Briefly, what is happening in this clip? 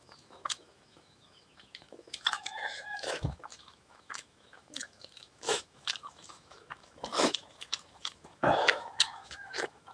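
Chewing and wet mouth smacks of a person eating rice and palak paneer by hand, with irregular light clicks and scrapes of fingers on a steel plate.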